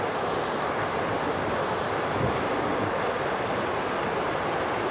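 Steady rush of flowing water from a spring-fed stream, an even noise with no pauses or changes.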